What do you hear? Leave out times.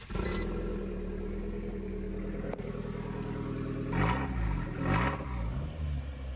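Ford Sierra Cosworth's turbocharged four-cylinder engine revving up and dropping back again and again as the car is driven through the gears.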